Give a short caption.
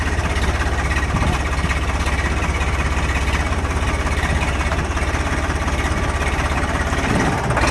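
Eicher 551 tractor's diesel engine running at low revs, a steady low rumble.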